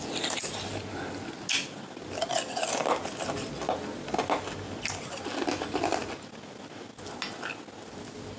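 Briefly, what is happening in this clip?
Crushed ice being bitten and chewed, with crisp irregular crunches.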